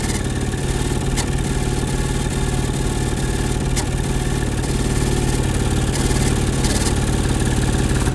langenfeld, im schaufsfeld, sparkasse - langenfeld, sparkasse, geld zählen 02
geldzählmaschine, direktmikrophonierung
Vorgang 02
soundmap nrw - sound in public spaces - in & outdoor nearfield recordings